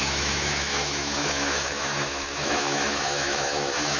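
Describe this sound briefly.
Pressure washer running steadily: a constant motor-and-pump drone under the hiss of its water jet spraying over a tractor's engine and chassis.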